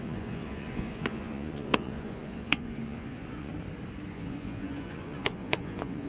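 A few sharp clicks and knocks, about five in all, as a plastic-wrapped helmet box is handled and freed from the back of a motorcycle beside its top box.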